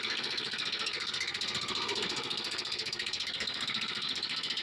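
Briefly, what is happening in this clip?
Engine of a wooden river boat running steadily underway, a loud, fast, even chugging.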